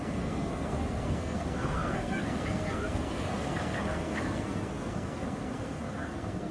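Heavy surf breaking and washing up a sandy beach in a steady rush, with a few faint short high calls over it.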